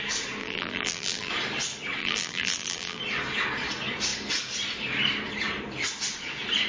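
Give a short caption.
Young budgerigars chattering: a rapid, unbroken run of short chirps and squawks.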